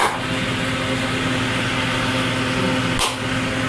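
Two sharp hand claps about three seconds apart, each a clap signal for a sound-activated LED crystal-ball light to change colour. A steady faint hum runs underneath.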